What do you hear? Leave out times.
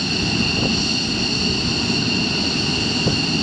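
Jet engine turbine whine on a fighter flight line.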